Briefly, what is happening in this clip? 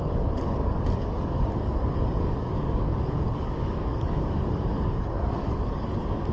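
Steady wind rush over the microphone and the tyres of a Brompton folding bike rolling along the tarmac, ridden through a road tunnel.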